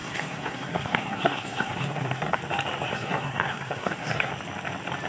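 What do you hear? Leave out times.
Pinakbet with ground pork in coconut milk boiling in a wide aluminium pan: a steady bubbling with many small, quick pops as bubbles burst through the thick sauce.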